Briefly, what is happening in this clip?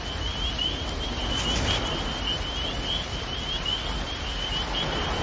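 Night-time outdoor ambience: a continuous chorus of rapid high chirps from small calling creatures over a steady soft hiss.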